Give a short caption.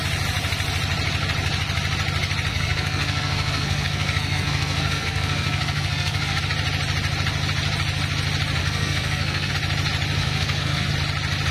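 Band sawmill running with a steady mechanical hum.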